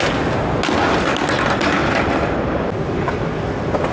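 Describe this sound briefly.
Skateboard knocking and clattering on concrete.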